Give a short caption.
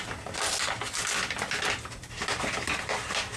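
Packaging being opened by hand: irregular rustling, crinkling and scraping of paper and cardboard.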